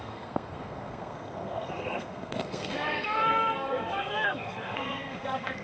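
A single sharp crack of a cricket bat striking the ball, followed by players' voices calling across the field as the batsmen run a single.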